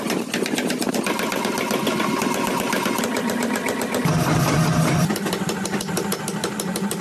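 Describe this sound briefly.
Mechanical power hammer pounding a glowing hot steel billet on the anvil die in rapid, repeated blows, with the machine's motor running under them.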